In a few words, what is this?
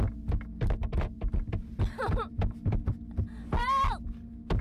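soundtrack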